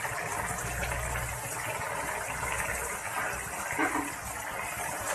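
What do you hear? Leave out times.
Cassava leaves simmering in water in a wok: a steady bubbling hiss.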